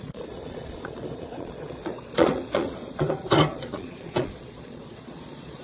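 Crickets chirping steadily in the night, with a handful of sharp knocks around the middle.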